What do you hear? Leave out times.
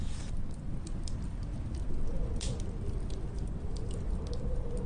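Fireplace fire crackling with frequent sharp pops, over a low storm wind that rises and falls in pitch and strength.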